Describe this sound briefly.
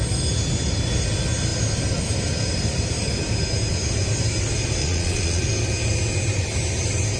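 Jet engines of a Sukhoi Su-25 attack aircraft running as it taxis: a steady loud rumble with a high, even whine over it.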